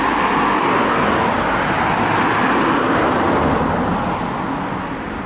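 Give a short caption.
Road traffic.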